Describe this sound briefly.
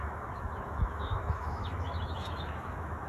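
Small wild birds chirping in quick repeated twitters over a steady low outdoor background rumble.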